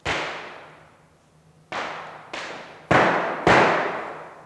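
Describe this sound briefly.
Dancers' shoes stamping on the floor in sevillanas footwork: about seven sharp strikes at an uneven pace.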